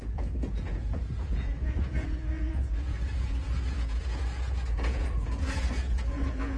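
Passenger coaches rolling past close by: a steady low rumble from the steel wheels on the rails, with irregular clicks as the trucks pass over rail joints.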